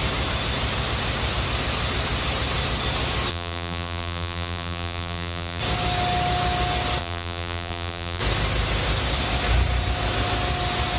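Diesel engine of a JCB telehandler running steadily, with a faint steady whine over it.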